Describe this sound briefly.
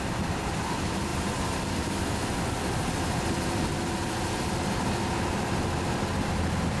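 Class 798 Uerdingen railbus with its underfloor Büssing diesel engine running.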